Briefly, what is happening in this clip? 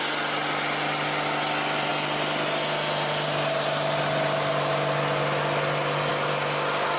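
Diesel engine of a heavy tanker truck working hard as it pulls slowly past.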